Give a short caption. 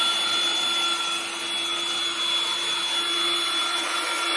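Electric handheld putty sanding machine running with a steady motor whine and the rubbing of its round pad on a puttied plaster wall.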